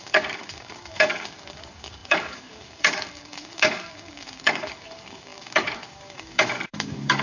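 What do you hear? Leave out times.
A large knife chopping against bamboo.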